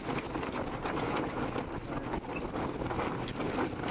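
Wind buffeting the microphone and water rushing along the hull of a C&C 39 sailing yacht under sail, with a few short knocks from crew moving about the deck.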